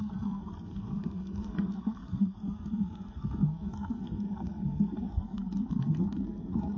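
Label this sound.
water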